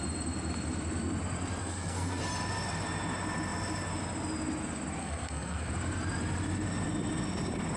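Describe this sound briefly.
EMD SD40-2 diesel locomotive, a 16-cylinder two-stroke, moving slowly with freight cars and growing louder as it approaches. Its engine rumbles low beneath high, wavering squeals from the wheels. Insects trill steadily throughout.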